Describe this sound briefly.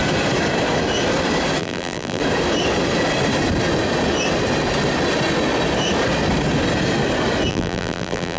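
Freight train's covered hoppers and tank cars rolling past close by: a steady rumble of wheels on rail with regular clicks over the rail joints and a faint high wheel squeal.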